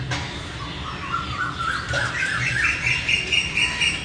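A bird calling in rapid repeated high notes. Through the middle they climb in pitch, then they carry on at one steady pitch.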